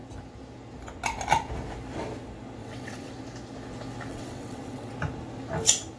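A metal spoon clinking and scraping against a metal saucepan while ramen is stirred: a few scattered clinks, the loudest near the end, over a steady low hum.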